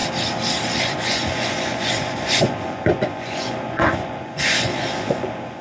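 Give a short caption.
Rolling pin rolled over pastry dough on a work surface in several rough, rubbing passes, with a few sharp knocks.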